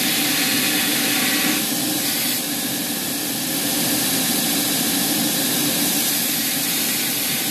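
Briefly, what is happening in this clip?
Belt grinder running steadily, its motor and belt making a constant hum and hiss. A few times a thin steel rod is pressed to the belt, adding a brighter grinding hiss.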